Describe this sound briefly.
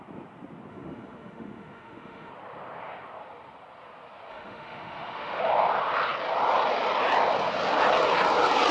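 MiG-29 fighter's twin RD-33 turbofan engines at takeoff power as the jet climbs out and passes overhead.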